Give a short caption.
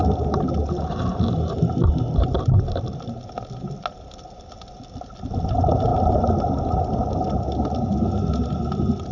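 Scuba regulator breathing heard underwater.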